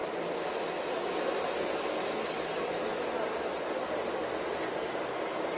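Steady outdoor background hum, with two short, high, rapidly pulsed chirping trills: one near the start and one about two and a half seconds in.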